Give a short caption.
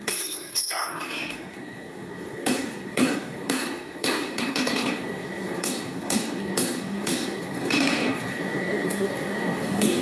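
A hand hammer strikes a hot punch driven into red-hot square steel bar on the anvil, hot punching a 20 mm hole through the bar.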